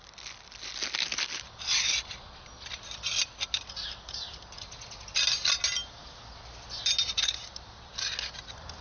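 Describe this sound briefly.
Parts of a wood-burning tent stove being unpacked and handled.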